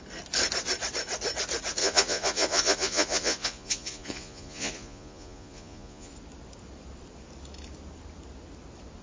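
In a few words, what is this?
hand saw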